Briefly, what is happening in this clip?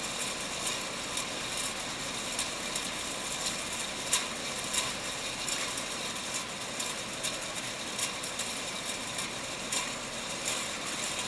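Rotary can-filling machine running with a steady mechanical noise. Frequent sharp clinks come from metal cans knocking against each other and the rails as they feed along the conveyor.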